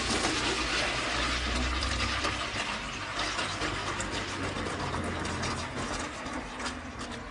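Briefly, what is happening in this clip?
A car engine running.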